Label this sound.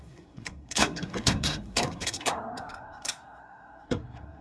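handling noise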